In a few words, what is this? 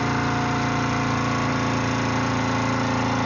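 steam engine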